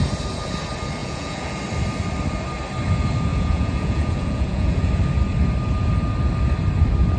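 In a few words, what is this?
jet engine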